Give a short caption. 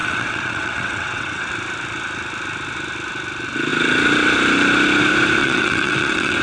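Motorcycle engine running while the bike is ridden, filmed from on board.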